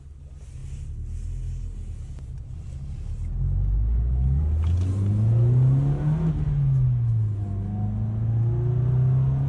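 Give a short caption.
Nissan Silvia S15's SR20 four-cylinder engine, heard from inside the cabin, pulling away and working up through the gears.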